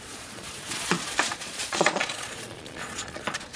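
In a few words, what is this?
metal clinking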